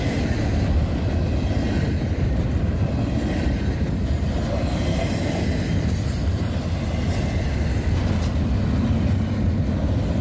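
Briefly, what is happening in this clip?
Freight train of double-stack container cars rolling past: a loud, steady rumble of steel wheels on the rails.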